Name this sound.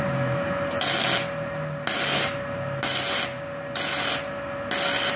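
MIG welder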